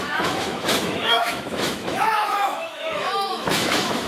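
Wrestlers hitting the ring canvas during a move: a few sharp thuds on the mat, the loudest near the end as both men go down.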